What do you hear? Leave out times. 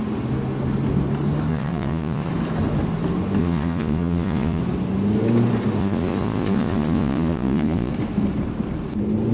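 Audi A4's TFSI turbocharged four-cylinder engine and exhaust, fitted with a high-flow catalytic converter and 3-inch downpipe, heard from inside the cabin with the windows up while driving. The engine pitch rises and falls several times.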